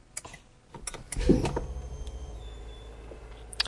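A few clicks, then the Mustang's engine starts with the push-button starter about one and a half seconds in, flaring briefly and settling into a steady low idle.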